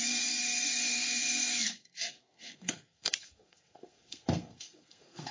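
Cordless drill-driver running for about two seconds, driving a screw into the washing machine's lower front panel: a steady whine that spins up quickly and then cuts off. A few light clicks and knocks follow.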